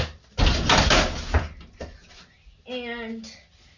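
A one-handed dunk on an over-the-door mini basketball hoop: a thump at the start, then about a second in a loud clattering crash as the ball and hand hit the hoop, rattling the rim and door for about a second. A short burst of a child's voice follows near the end.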